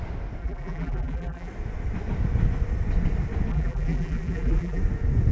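A train running past on the tracks, a low rumble that grows louder from about one and a half seconds in, with a faint steady whine over it.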